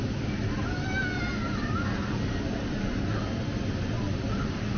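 Steady low rumble, with faint high voices calling about a second in.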